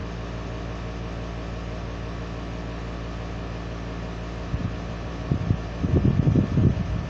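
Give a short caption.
A steady hum made of several level tones, like a fan or electrical noise.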